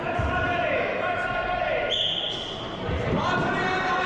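A short, single referee's whistle blast about two seconds in, the start signal for the opening rush, among drawn-out shouts from players and thuds of feet and balls in a large echoing hall.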